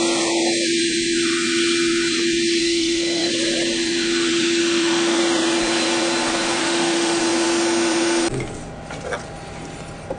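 Vacuum running with a steady hum as its hose nozzle sucks wood chips and dust off a freshly CNC-carved block. It shuts off abruptly about eight and a half seconds in.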